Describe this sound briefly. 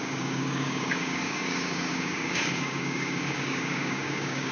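Construction machinery engine running steadily, with a few brief clicks over it.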